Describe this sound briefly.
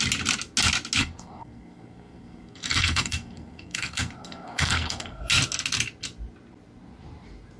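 Hard plastic parts of a DX Engine-Oh combining robot toy clicking and rattling as hands handle and adjust it, in several short bursts of clatter separated by brief pauses.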